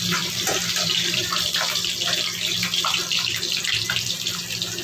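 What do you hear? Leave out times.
Fish pieces deep-frying in hot mustard oil in a kadhai.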